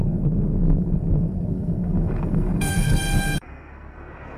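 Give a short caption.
A MAN box truck passing very close.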